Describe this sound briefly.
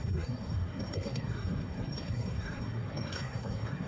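Steady low rumble of a bicycle being ridden.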